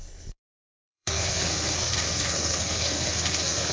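Spiced onion masala sizzling in hot oil in a clay pot over a wood fire: a faint steady sizzle that cuts out about half a second in, then returns much louder and steady.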